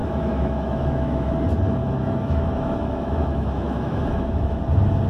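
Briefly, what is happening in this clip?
A whale-watching boat's engine running steadily while under way, with a constant mid-pitched hum over a low, uneven rumble and the rush of water churning along the hull.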